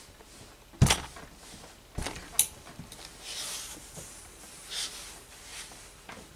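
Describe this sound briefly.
Gravity-feed steam iron pressing fusible interfacing onto collar pieces.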